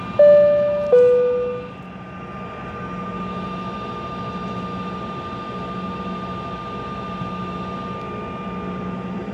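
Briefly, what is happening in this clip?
Steady drone of a waiting airliner's engines and air system heard inside the cabin.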